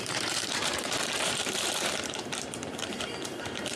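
Plastic zip-top bag crinkling and rustling as it is opened and handled, a dense run of small crackles.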